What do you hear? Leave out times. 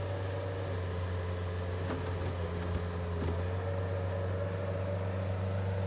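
Bobcat 773 skid-steer loader's diesel engine running steadily.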